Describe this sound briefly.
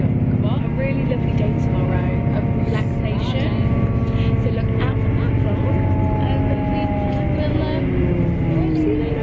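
Train running, heard from inside the carriage.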